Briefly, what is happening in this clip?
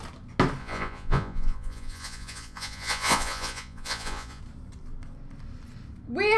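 Plastic wrapping on hockey card boxes and packs crinkling and tearing as they are opened by hand: a run of irregular sharp crackles with short pauses.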